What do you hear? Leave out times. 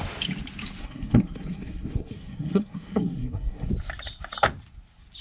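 Engine oil trickling from a loosened spin-on oil filter into a plastic drain pan.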